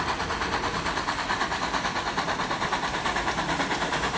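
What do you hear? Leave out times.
NSW 59 class steam locomotive 5917 running through the station at speed with a train of heritage carriages, a fast even beat of steam exhaust over a steady hiss and wheel noise.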